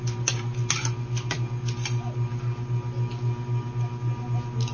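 Metal spoon and fork clinking against a ceramic plate while eating noodles. There are several sharp clinks, the two loudest about half a second and a second in, over a steady low hum.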